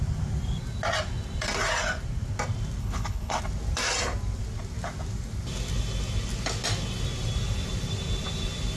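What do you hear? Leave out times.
Spatula scraping and knocking against a non-stick frying pan as semolina soaked in milk is stirred and roasted in ghee.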